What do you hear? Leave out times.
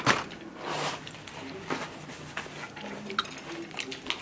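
Chopsticks and a metal utensil clicking and scraping against a plastic takeout tray while rice cakes are picked out of it, with a few sharp clicks.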